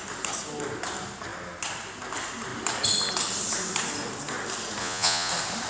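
Table tennis balls being played at the tables: a run of light, sharp, irregularly spaced clicks as the ball strikes bats and table, over the chatter of spectators.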